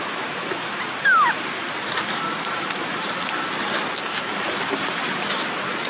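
Newborn macaque giving one short falling squeak about a second in, with faint scattered clicks and rustles around it.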